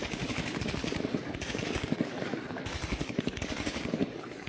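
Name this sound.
gunfire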